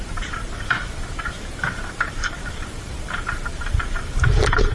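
Freshly caught fish being handled on a plastic tarp and dropped into a metal basin: irregular light taps and rustles, with a louder clatter near the end, over a low rumble.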